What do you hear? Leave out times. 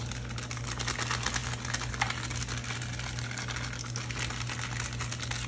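Rapid light tapping and crinkling of a foil spice packet as powdered biryani masala is shaken out of it. A steady low hum runs underneath.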